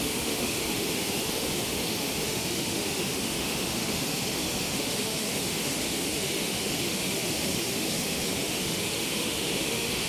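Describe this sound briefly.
Floodwater pouring over a river barrage's concrete weir and rushing through its gates.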